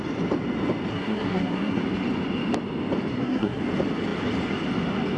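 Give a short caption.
Koleje Mazowieckie EN57AKM electric multiple unit accelerating along the platform.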